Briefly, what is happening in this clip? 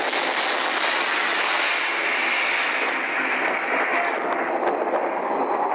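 SM-2 Standard surface-to-air missile launched from a guided-missile cruiser.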